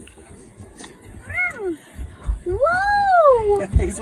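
A small girl's two high-pitched whining squeals: a short falling one, then a longer one that rises and falls, while she strains against a bass on her fishing rod.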